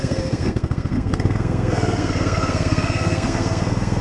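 Engine-swapped Poulan riding lawn mower running loud as it drives, its engine firing in a rapid, even pulse that gets louder about one and a half seconds in.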